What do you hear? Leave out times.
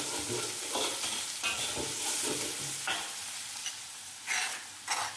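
Minced ginger sizzling in melted butter in a steel wok while a metal spatula stirs and scrapes it.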